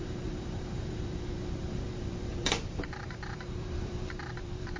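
Tomz Knife Massager sharpening machine running quietly with a faint steady hum. A sharp click comes about two and a half seconds in, followed by a scatter of faint light ticks and small squeaks.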